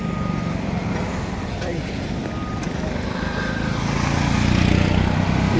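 Road traffic: vehicle engines, a truck among them, with a low rumble that grows louder over the last couple of seconds as they come closer. Three short high beeps sound in the first half.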